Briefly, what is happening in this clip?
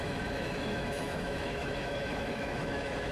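Empty coal hopper cars of a freight train rolling past: a steady loud noise of steel wheels on rail, with steady ringing tones from the wheels over it.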